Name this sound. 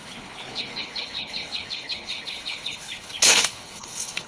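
impact wrench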